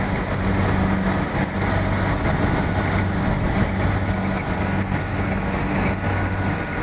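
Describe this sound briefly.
Rice combine harvester's engine and machinery running steadily while it harvests, a constant low hum with no change in speed.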